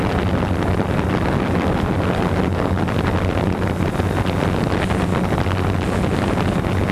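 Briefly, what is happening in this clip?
Multirotor camera drone's motors and propellers humming steadily, with some wind on the microphone.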